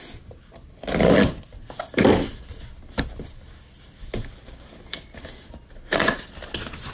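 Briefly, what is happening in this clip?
Hockey card boxes and their packaging being handled: irregular crinkling, rustling and tearing, with a few louder knocks.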